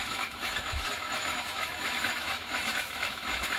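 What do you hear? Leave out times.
Rope hoist on a tree clicking and rattling as the rope is hauled to lift a deer carcass.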